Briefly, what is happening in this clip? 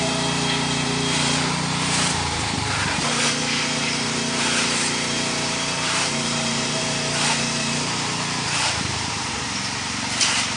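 Grillo G85d two-wheel walk-behind tractor's engine running as it pushes humus with its angled front blade, its note changing a few times. Repeated scrapes and knocks of shovels working the humus sound over it.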